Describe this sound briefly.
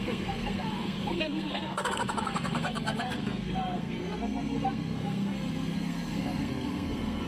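Steady road traffic passing close by, with vehicles going past.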